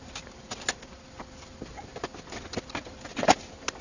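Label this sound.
printer parts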